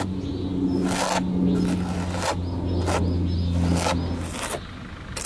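Palette knife scraping and spreading thick white texture paste across a canvas, in short strokes about once a second. A low steady hum runs underneath and stops near the end.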